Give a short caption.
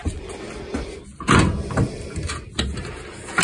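Knocks and clatter as the hinged glass cover of a Suburban RV gas range is handled and lifted.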